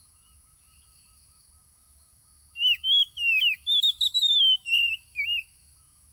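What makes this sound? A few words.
magpie-robin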